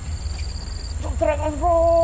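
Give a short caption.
Outdoor country ambience with a low steady rumble and a thin, high insect-like tone.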